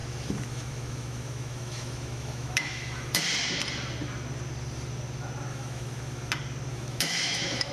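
Hammer driving a chisel against a shaft bearing's locknut and lock-washer tab, bending the tab to lock the nut: four sharp metal-on-metal blows in two pairs about four seconds apart, the second blow of each pair ringing briefly. A steady low hum runs underneath.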